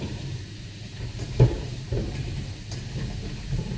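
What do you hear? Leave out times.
Kitchen tap running steadily into a metal pot in the sink while produce is rinsed by hand. A few knocks of the pot against the sink.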